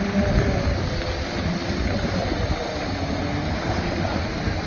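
Steady rumble of Segway tyres rolling over a gravel track, with wind on the microphone.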